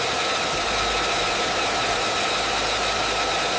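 Fighter jet engine running steadily on the ground, a constant high turbine whine over a rushing noise, with a deeper rumble coming in about a second in.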